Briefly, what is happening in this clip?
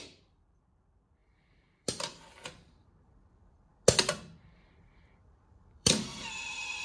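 Pneumatic assembly station at work: compressed air hisses loudly and steadily.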